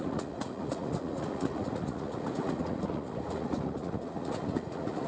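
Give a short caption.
Passenger coaches of a steam-hauled train running at speed, heard from an open carriage window: a steady rumble and rush of air, with the wheels clicking over the rail joints.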